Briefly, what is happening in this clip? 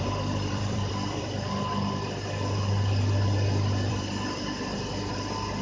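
Turbine-generator sets running in a thermal power station's turbine hall: a steady machine drone with a strong low hum and several steady high-pitched whining tones over a wash of noise.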